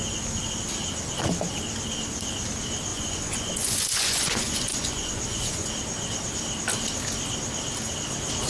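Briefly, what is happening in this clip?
Crickets chirping steadily.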